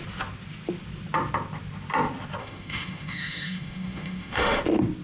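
Small side cutters gripping and popping drilled-out rivet shop heads off a riveted aircraft rib: a handful of scattered sharp metal clicks and snaps, the loudest about three-quarters of the way through.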